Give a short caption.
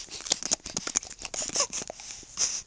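Baby babbling: a run of short clicks and breathy noises.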